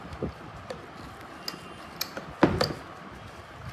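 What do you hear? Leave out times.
Metal clicks and knocks of a crimping die being fitted and seated in the steel head of a cordless hydraulic cable crimping tool, about ten short knocks.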